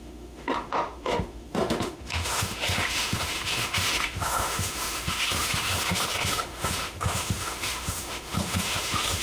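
Spatula scraping melted butter from a plastic tub and stirring it into flour, brown sugar and chopped pecans in a stainless steel bowl. There are a few knocks and taps about half a second in, then steady wet scraping and stirring against the metal bowl.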